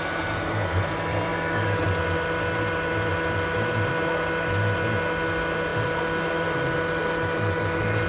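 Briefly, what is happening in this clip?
Robot vacuum cleaner running across a wooden floor: a steady motor whine of several fixed pitches over a low rumble.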